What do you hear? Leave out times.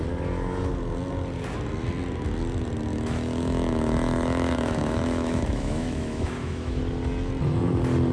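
Piston engines of RC model airplanes in flight, running continuously, their pitch rising and falling as the throttle changes and the planes pass.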